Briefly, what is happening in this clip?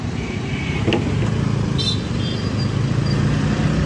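Busy street traffic: motorcycle and auto-rickshaw engines running steadily close by.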